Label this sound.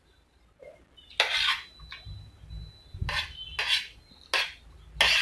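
spoon and plate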